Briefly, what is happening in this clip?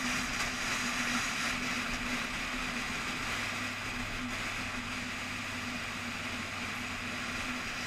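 Motorcycle engine running steadily at cruising speed with a constant low hum, mixed with wind and road rush on the bike-mounted microphone.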